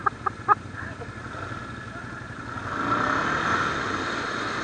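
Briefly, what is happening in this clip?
Can-Am ATV engine running steadily, with a few short shouts early on.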